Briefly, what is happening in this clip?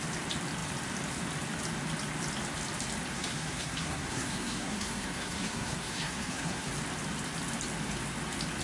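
Bathroom shower running steadily: water spraying and splashing down, with scattered small drips and spatters.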